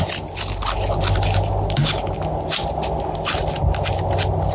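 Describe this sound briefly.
Thick yellow slime being squeezed out of its plastic container and worked by hand, giving sticky crackles and pops.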